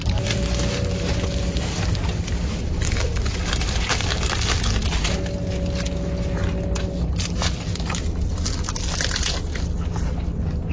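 Plastic onigiri wrappers crinkling and rustling in irregular small clicks, with biting and chewing, over the car's steady low hum.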